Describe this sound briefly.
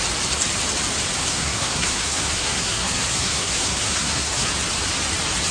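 Steady rain falling on puddled water and hard ground, an even hiss of countless drops.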